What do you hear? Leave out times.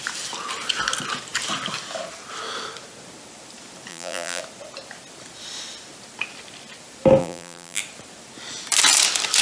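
A man chewing a mouthful of crunchy deep-fried taco close to the microphone.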